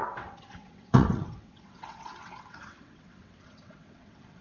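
Mint infusion poured from a stainless steel bowl into a glass jar of cut apple: two splashes about a second apart, then a thinner trickle about two seconds in.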